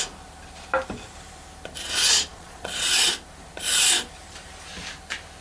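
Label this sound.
wood rasping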